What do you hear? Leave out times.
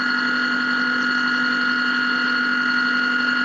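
CXT 353 frozen sample aliquotter's spindle driving the coring probe down into a frozen sample, a steady hum with high tones.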